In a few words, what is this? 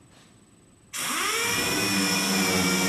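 power tool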